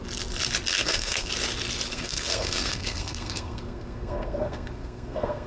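Crinkling and rustling as a roll of PVC electrical tape is handled and unwound, lasting about three and a half seconds before it dies down.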